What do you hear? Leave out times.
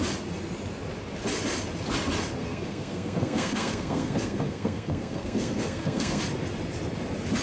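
Container wagons of a JR Freight train rolling past close by, a loud steady rumble broken by repeated clacks as the wheels cross the rail joints.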